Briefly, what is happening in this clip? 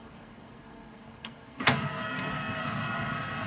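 HP LaserJet laser printer starting up for a print job.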